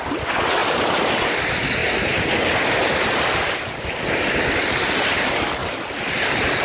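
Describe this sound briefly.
Small ocean waves breaking and washing up a sandy beach.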